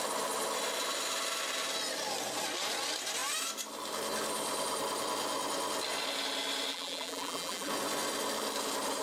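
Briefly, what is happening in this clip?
Bandsaw running steadily as its blade cuts the corners off a small ebony-and-maple banjo bridge blank.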